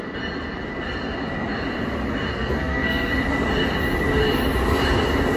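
Amtrak Northeast Regional train approaching along an underground station platform, its rumble growing steadily louder, with a steady high-pitched wheel squeal from the rails.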